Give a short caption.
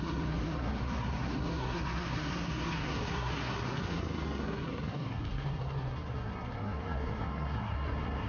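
Kenworth T800's straight-piped Caterpillar C15 diesel idling steadily with an even, low pulsing.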